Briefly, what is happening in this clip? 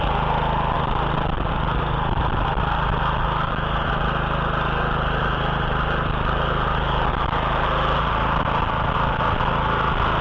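Oka walk-behind tiller with a Lifan single-cylinder petrol engine running steadily under load while its rotary tines churn the soil.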